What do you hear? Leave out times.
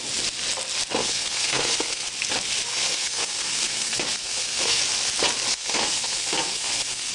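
Diced rutabagas sizzling as they fry in oil in a hot skillet, with a spatula scraping and stirring them against the pan in many short strokes.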